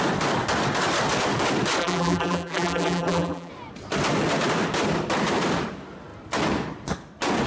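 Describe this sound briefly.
A string of firecrackers going off in a rapid, continuous crackle of bangs.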